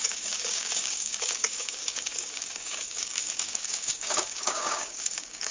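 Banana-leaf-wrapped fish parcels sizzling lightly in oil in a pan, with the crinkle of the leaves and scattered clicks of metal tongs as the parcels are turned over; a couple of louder crackles come about four and four and a half seconds in.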